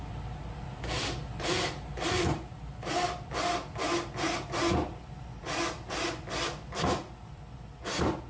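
Short rubbing strokes of a hand tool on a wooden door, about two to three a second, in runs that each end with a sharp knock, four knocks in all.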